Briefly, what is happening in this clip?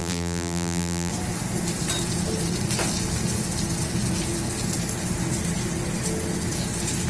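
Beef steak and vegetables sizzling on a teppanyaki steel griddle, a steady frying hiss.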